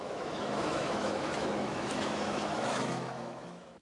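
City street traffic noise, a steady wash of passing vehicles, that fades out near the end.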